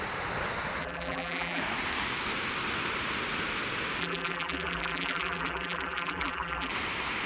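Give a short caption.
Tall waterfall plunging down a rock face: a steady rush of falling water.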